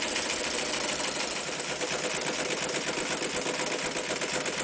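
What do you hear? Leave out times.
Vintage electric sewing machine running at a steady speed, its needle stitching fast and evenly through heavy fabric.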